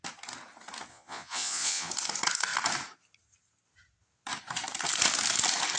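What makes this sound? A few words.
plastic packaging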